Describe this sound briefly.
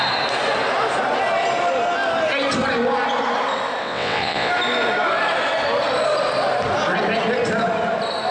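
Basketball game in a large gym: a ball dribbled and bouncing on the hardwood floor, with indistinct voices of players and onlookers calling out and talking throughout.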